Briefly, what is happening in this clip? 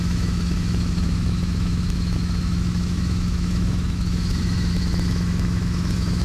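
Small helicopter in flight heard from inside the cabin: a steady engine and rotor drone with a strong low hum that holds the same pitch throughout.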